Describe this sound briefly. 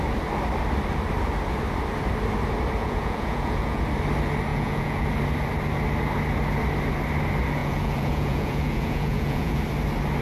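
British Rail Class 150 Sprinter diesel multiple unit heard from inside the carriage while under way.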